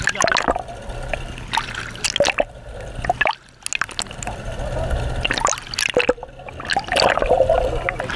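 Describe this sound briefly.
Water sloshing and gurgling with a low rumble, broken by irregular sharp clicks and knocks.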